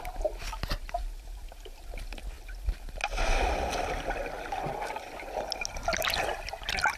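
Splashing and bubbling of a person plunging into a river, heard from underwater: a sharp knock about three seconds in, then rushing bubbles, and a second louder burst of churning water near seven seconds.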